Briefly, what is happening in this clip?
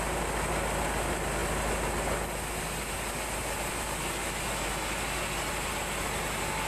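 A 36-inch band sawmill running steadily, its blade ripping through a large mahogany log to cut off a long plank.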